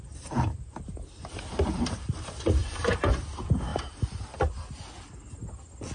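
Scattered knocks and taps of wooden yurt rafters and tools being handled on the frame, with one sharp knock about three seconds in.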